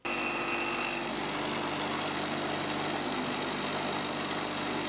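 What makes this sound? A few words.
workshop machine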